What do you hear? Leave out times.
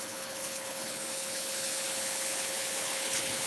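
Dyson vacuum with a motorized brush head running with a steady whine as it sucks up a heap of dust, candy, coins and paper scraps from carpet. The debris rattles and crackles irregularly as it goes up the head.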